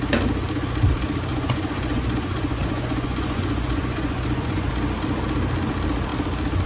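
A steady low hum of room tone, with a few light clicks of fingertips tapping a tablet screen, the last two close together near the end.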